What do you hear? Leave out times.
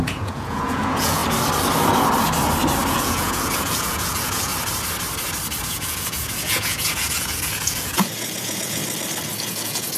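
Fine 2000-grit wet/dry sandpaper rubbed by hand along a steel hand-saw blade, a soft continuous scratchy rub with a few sharp clicks.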